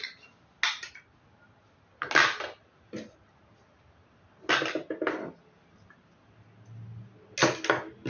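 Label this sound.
plastic toys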